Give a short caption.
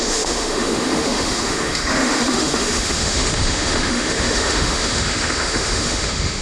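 Mountain bike tyres rolling fast down a dirt trail strewn with dry leaves, with wind noise on the microphone as a steady rushing hiss.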